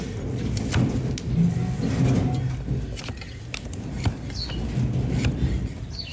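Donkey hoof horn being pared with a large flat hoof-trimming blade pressed down against a wooden block: crisp cracks and scrapes as slivers of hoof come away, several at irregular intervals. Faint bird chirps in the second half.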